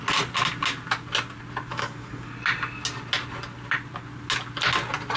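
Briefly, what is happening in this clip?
Irregular sharp clicks and taps from the plastic case and keys of a TRS-80 Model 200 laptop as hands press a part into place above the keyboard.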